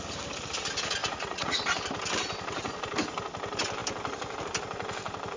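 Small scooter engine idling steadily, a fast, even run of firing pulses.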